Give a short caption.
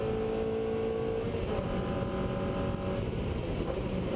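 Race car engine heard from inside the cockpit, pulling hard with rising pitch through upshifts.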